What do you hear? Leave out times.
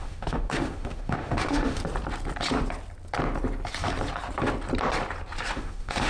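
Hands mixing thin, wet slices of salted zucchini in a plastic bowl: irregular soft squelches and rustles of the slices, with light taps against the bowl.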